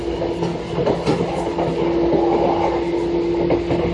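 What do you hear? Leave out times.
Seibu 2000-series electric train (set 2453F) running, heard from inside the car: a steady motor and gear whine that slowly rises in pitch as the train gathers speed.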